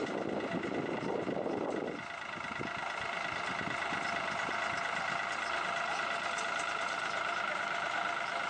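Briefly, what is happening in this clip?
Tractor engine running while it drives a Kartar 933 round straw baler baling paddy straw, the baler's mechanism adding a steady whine of several tones.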